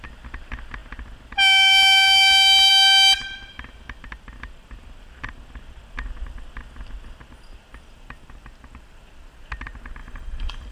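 A horn sounds one steady, single-note blast lasting nearly two seconds, much louder than the rest. Around it are low wind rush and scattered small rattles and clicks from a bicycle on the road.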